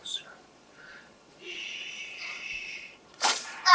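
A soft steady hiss, then a single sharp click about three seconds in, from a chiropractic adjustment thrust on the lower back and pelvis of a child lying face down on a Gonstead table.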